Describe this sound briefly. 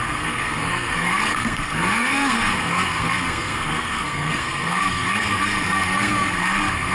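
Snowmobile engine revving as the sled runs along a snowy ditch.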